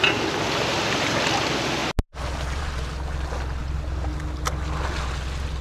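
Wind and water noise around a small boat, then, after an abrupt cut about one and a half seconds in, a steady low engine hum that is loudest at first and slowly eases off, with a few faint clicks.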